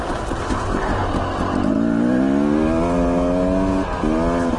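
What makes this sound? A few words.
dirt bike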